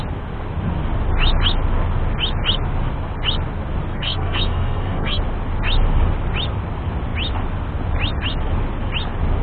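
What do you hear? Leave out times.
House finch fledgling's begging calls.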